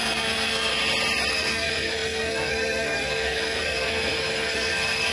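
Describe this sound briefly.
Doosan Puma 2500 XLY CNC lathe running a program, its spindle turning at 2000 rpm: a steady machine hum with two held tones.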